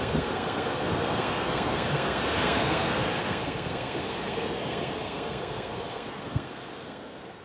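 Rough surf breaking and washing up the beach in strong wind, with wind buffeting the microphone. The wash swells about two and a half seconds in and fades out near the end.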